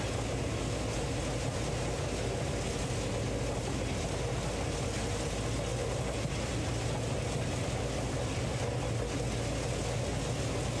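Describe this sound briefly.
Heavy diesel farm machinery running steadily at a constant speed: a continuous low engine drone with a wash of mechanical noise over it, most likely the combine at work harvesting corn.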